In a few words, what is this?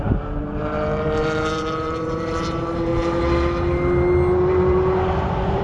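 race car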